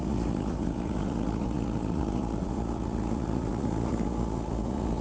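Motorcycle engine running at a steady speed on the ride, its pitch holding even.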